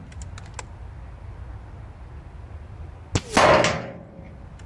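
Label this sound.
air rifle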